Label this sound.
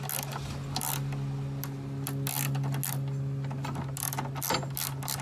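ratchet wrench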